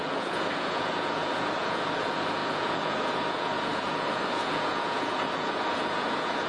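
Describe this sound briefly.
Industrial processing machinery running with a steady mechanical noise and a faint whine mixed in.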